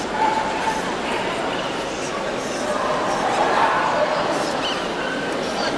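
Steady crowd chatter with dogs barking and yipping now and then among it.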